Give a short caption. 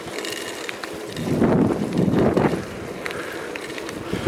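Bicycle being ridden along a tarmac road: steady rolling noise from the tyres and the bike.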